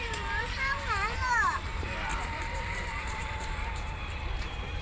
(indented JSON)
{
  "title": "Yangpu Park, Yangpu District - soundwalk",
  "date": "2013-11-26 11:54:00",
  "description": "Walking through the park, From the plaza area to play area, Binaural recording, Zoom H6+ Soundman OKM II",
  "latitude": "31.28",
  "longitude": "121.53",
  "altitude": "1",
  "timezone": "Asia/Shanghai"
}